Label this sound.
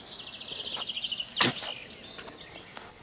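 bird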